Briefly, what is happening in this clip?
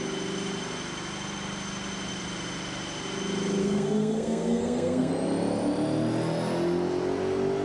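Lexus GS F's 5.0-litre V8 making a fourth-gear pull on a chassis dyno through an aftermarket catback exhaust, with a deep tone. The revs climb slowly.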